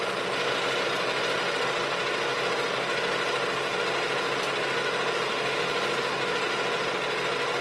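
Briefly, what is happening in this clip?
Metal lathe running and turning a chunk of steel with a single-point tool.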